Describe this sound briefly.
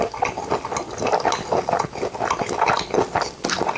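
Close-miked chewing of octopus skewer pieces: wet, rapid smacking and squishing mouth sounds.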